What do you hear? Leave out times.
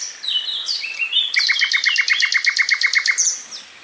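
Common nightingale singing: a string of varied phrases, many of them fast trills of repeated notes, broken by short pauses.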